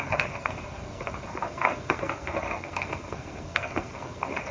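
A sheet of paper rustling and crinkling faintly as it is folded by hand into a paper boat, in irregular scratchy rustles, with one sharper crackle near the end.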